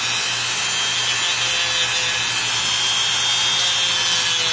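Handheld rotary tool with a small sanding bit grinding down a fungus-damaged toenail: a steady motor whine over a rasping hiss, the pitch dipping slightly near the end as the bit is pressed to the nail.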